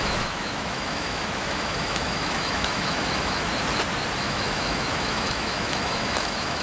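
Steady rushing outdoor noise with a high, pulsing insect trill that breaks off and resumes several times, and faint crackles of fresh banana leaves being rolled up by hand.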